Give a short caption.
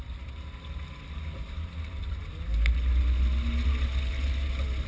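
Jeep Wrangler JK engine driving a muddy off-road trail, its pitch rising and falling several times as the driver works the throttle. Heavy low rumbling comes in several surges over it.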